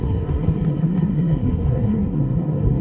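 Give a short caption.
Airbus A320 heard from inside the cabin as it rolls on the ground with its jet engines running: a loud, steady low rumble.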